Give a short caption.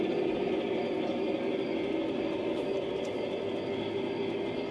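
Large-scale garden model train running on an outdoor track: a steady mechanical hum and rumble from the locomotive's motor, wheels and onboard QSI sound system, fading slowly.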